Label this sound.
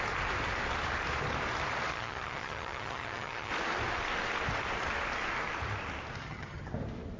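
applause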